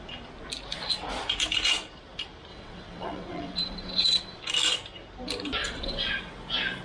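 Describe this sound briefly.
Irregular light metallic clinks and taps as steel bolts and crankshaft main bearing caps are handled and fitted on an engine block, some clinks ringing briefly.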